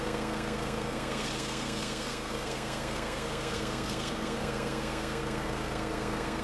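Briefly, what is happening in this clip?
Craftsman push mower's small gas engine pull-started with a new air filter fitted: two short pulls.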